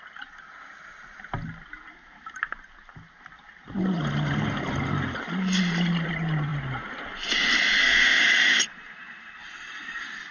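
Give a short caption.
A scuba diver breathing through a regulator underwater.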